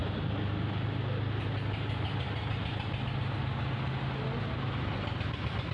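An engine idling steadily: an even low tone over a constant wash of noise, with no change in speed.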